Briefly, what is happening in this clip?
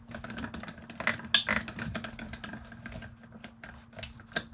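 Sizzix Sidekick hand-cranked die-cutting machine being cranked, its rollers pulling an acrylic plate-and-die sandwich through with a rapid run of small clicks.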